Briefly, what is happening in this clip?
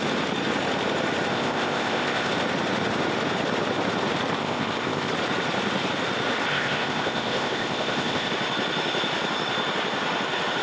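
MH-47G Chinook helicopter's twin turboshaft engines and tandem rotors running on the ground: a steady, loud rotor and engine rush with a constant high turbine whine over it.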